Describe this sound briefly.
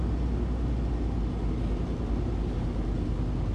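WoodMizer LT35 band sawmill's engine running steadily.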